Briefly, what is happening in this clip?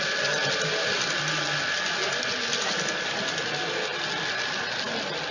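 Model train running along the layout track: a steady mechanical whirr from its small electric motor and wheels, with a few light clicks.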